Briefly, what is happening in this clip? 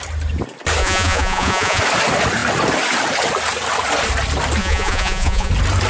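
Water sloshing in a tarp-lined pickup-bed pool while the truck drives.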